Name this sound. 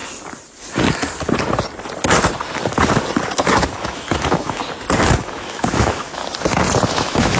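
footsteps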